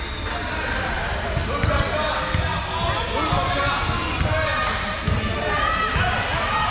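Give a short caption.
Indoor basketball game: a basketball bouncing on a hardwood gym floor, with a few short high squeaks, over steady overlapping chatter from spectators in the echoing hall.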